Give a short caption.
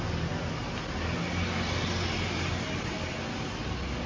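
Street traffic: a motor vehicle's engine rumbling past.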